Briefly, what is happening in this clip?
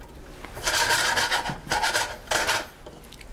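Wooden spatula scraping and stirring diced onion in a hot oiled frying pan.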